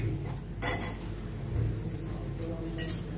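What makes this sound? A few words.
spoon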